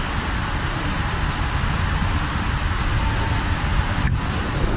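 A steady, loud rushing noise that cuts off abruptly near the end.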